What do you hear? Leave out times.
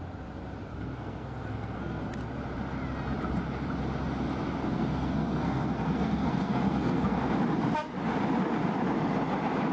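Diesel-hauled passenger train passing at speed.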